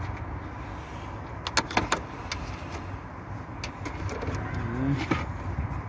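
BMW E39 520i engine running at idle, a steady low rumble, with a quick cluster of sharp clicks about one and a half seconds in and a brief whirring glide near the end.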